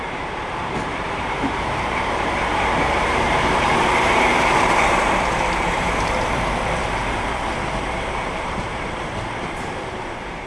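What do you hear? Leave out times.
DB class 216 diesel-hydraulic locomotive hauling a passenger train slowly alongside a platform.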